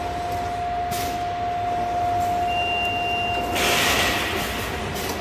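Bag-making machine with a continuous hole punch running: a steady mechanical din with a constant whine, and rushes of hiss, the longest starting about three and a half seconds in. A brief higher tone sounds about two and a half seconds in.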